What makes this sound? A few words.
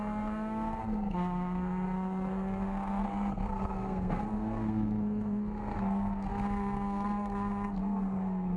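car engine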